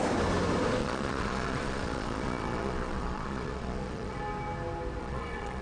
church bells while car door closes, traffic is passing by, a raven flying and chirping in a nearby tree
soundmap nrw: social ambiences/ listen to the people in & outdoor topographic field recordings